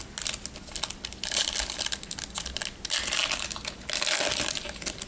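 Foil wrapper of a 2021 Panini Prizm Draft Picks card pack being handled and torn open: a run of crinkling and crackling, loudest in bursts a little past the middle and again about four seconds in.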